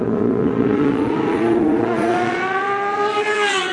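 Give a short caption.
Sport motorcycle approaching at speed, its engine note climbing in pitch.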